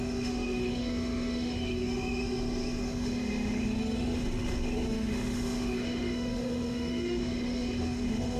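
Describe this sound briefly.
MAN Lion's City G articulated CNG bus heard on board while driving, its Voith automatic gearbox and engine whining in several pitches that rise and fall again and again as the bus speeds up and slows, over a steady low hum and road rumble.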